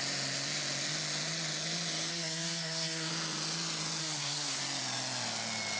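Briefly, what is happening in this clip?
John Deere 4320 diesel tractor engine running flat out as it pulls the weight-transfer sled.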